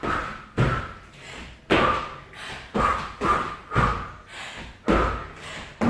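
Trainer-shod feet landing jumps on a wooden floor: a regular run of thuds, about two a second, each with a short ring.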